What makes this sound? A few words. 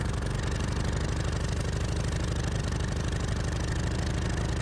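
pressure washer engine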